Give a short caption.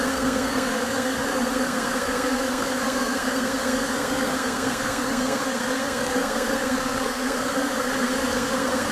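Steady hum of a great many honeybees flying in front of their hives: a mass orientation flight after a spell of cool weather.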